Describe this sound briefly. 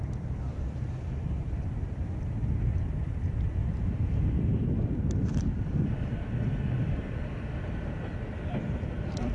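Wind rumbling on an action camera's microphone, with a few short handling knocks.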